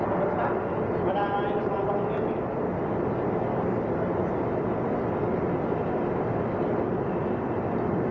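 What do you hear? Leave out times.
Loud, steady drone of ship's machinery heard inside an enclosed steel pump room, running without a break.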